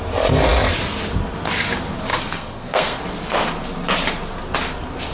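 Handling noise from a hand-held phone: a string of light knocks and rubs on the microphone, the loudest, with a dull thud, about half a second in.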